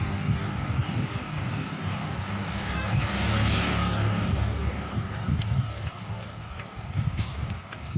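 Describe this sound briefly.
Street traffic noise with a motor vehicle running close by, heard from a moving bicycle with wind on the microphone.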